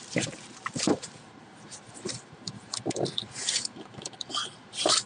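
A cardboard mystery box being unwrapped and its lid opened: scattered rustles and clicks of plastic wrap and cardboard. A sharp snap comes about a second in and another near the end.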